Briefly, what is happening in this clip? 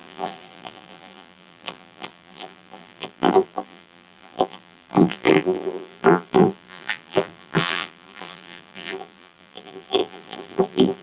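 Scattered small clicks and knocks of a screwdriver and metal gun parts being handled and fitted on a wooden rifle stock.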